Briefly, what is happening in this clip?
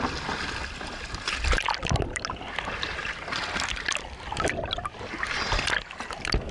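Muffled underwater rumble of moving water heard through a submerged camera housing.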